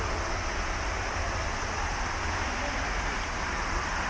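Boeing 787's two turbofan engines at takeoff thrust during the takeoff roll, a loud, steady jet roar.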